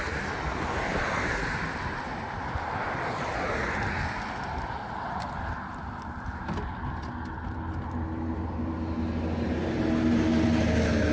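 Road traffic on a highway: a steady rush of tyre and engine noise from passing cars that swells and fades, with an engine hum growing louder near the end.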